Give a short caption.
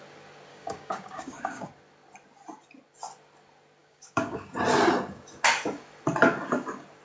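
Close rustling and knocking handling noises: a series of sudden noisy bursts as a person shifts about near the microphone.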